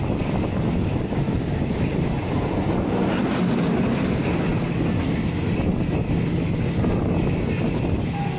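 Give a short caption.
Passenger train running along the track, heard from an open carriage window: a steady rumble of wheels on rails.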